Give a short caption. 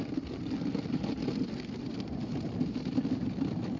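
Steady rumble of a moving dog sled.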